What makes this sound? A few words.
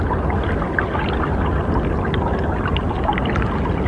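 water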